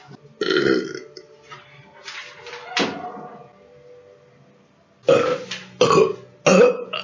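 A man's voice making short non-speech vocal noises in separate bursts: a few spaced out at first, a pause, then a quick run of about six near the end.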